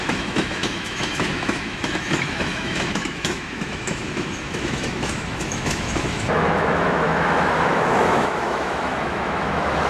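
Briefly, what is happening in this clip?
Freight train rolling past, its wheels clicking steadily over the rail joints.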